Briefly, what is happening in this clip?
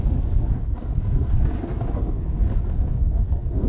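Wind buffeting the camera microphone while moving down a snowy trail: a rough, uneven low rumble.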